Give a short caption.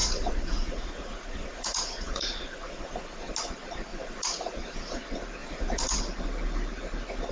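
Computer mouse clicking: about nine short, sharp clicks at uneven intervals over a faint steady low hum.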